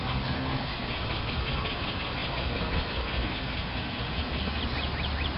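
A bird calling a long, rapid run of short high chirps, about five a second, starting about a second in, over a low rumble of wind on the microphone.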